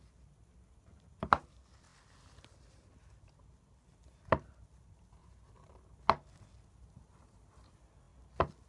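Marker pen tip striking paper on a hard desk: four sharp knocks, the first a quick double, spaced about two seconds apart.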